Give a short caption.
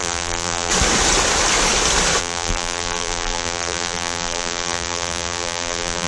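Shallow, rocky forest creek running over stones in a riffle.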